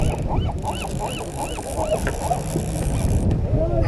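Birds calling over and over in short notes that rise and fall, several voices overlapping, over a low steady rumble.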